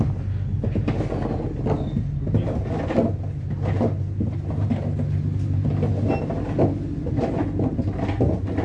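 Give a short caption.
Shop ambience: a steady low hum under a run of short knocks and clatters, like things being handled and set down.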